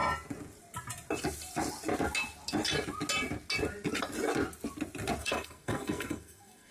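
Metal spoon stirring in a metal pot, scraping and clinking against its sides and bottom in irregular knocks as fish roe is turned through an oily masala.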